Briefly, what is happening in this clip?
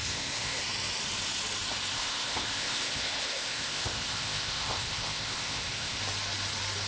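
Chicken pieces and julienned ginger sizzling steadily in a frying pan in caramel sauce, searing until the meat firms up. A low steady hum runs underneath.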